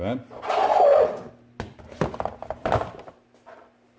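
Clear plastic storage-container lid being slid and turned over on a workbench: a short scraping rustle about a second in, then a few sharp knocks of plastic against the bench.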